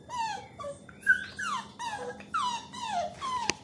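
Beagle puppy whining: a rapid string of short, high-pitched cries, most falling in pitch. One sharp click near the end.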